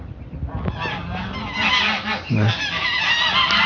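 Brown Chinese geese honking, the calls starting about two seconds in and building into a busy, overlapping chorus towards the end.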